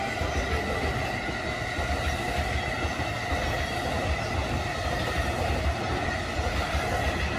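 JR East E531 series electric train running past on the rails: a steady rumble and clatter of steel wheels on track, with a steady high-pitched whine over it.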